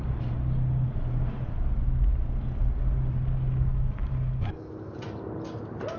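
Low steady rumble of a motor vehicle engine that cuts off suddenly about four and a half seconds in, leaving quieter street ambience with a few scattered clicks.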